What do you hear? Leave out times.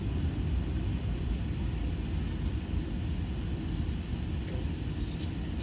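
Steady low rumble of an Airbus A320-family airliner's jet engines and airflow, heard inside the cabin by the window over the wing on final approach.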